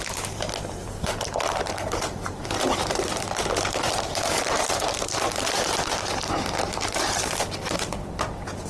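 Plastic wrapping being crinkled and torn off a small deck of game cards: a faint, irregular run of crackles, busiest around the middle.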